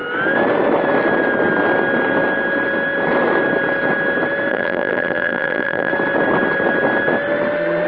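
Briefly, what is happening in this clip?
Electric motor and propeller of an E-flite 1.2 m F4U Corsair RC plane whining at low throttle as it taxis.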